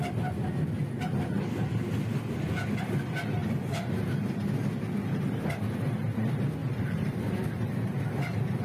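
Park toy train running, heard from inside its carriage: a steady low rumble with irregular clacks and rattles.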